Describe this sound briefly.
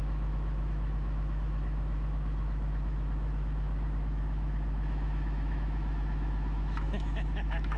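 Semi truck's diesel engine idling steadily at the pump while diesel runs from the fuel nozzle into its tank.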